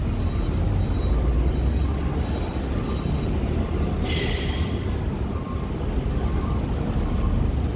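Steady low rumble of truck and bus engines running in a ferry-port vehicle queue. About three and a half seconds in there is a short hiss, like a heavy vehicle's air brakes releasing.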